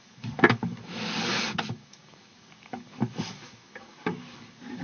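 Scattered clicks and soft knocks as a snake hook prods a hide in wood-shaving bedding, with a short, soft hiss-like rush about a second in.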